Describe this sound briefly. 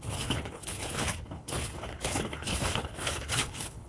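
Charcoal briquettes raked across the metal charcoal grid of a La Caja China roasting box with a metal fan rake: irregular scraping, clinking and clattering of coals on metal.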